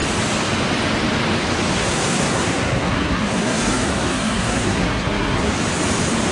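A steady, even hiss, with a faint low hum under it for the first couple of seconds.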